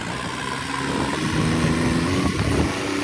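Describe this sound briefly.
Modified stunt tractor's diesel engine running as it drives along the road.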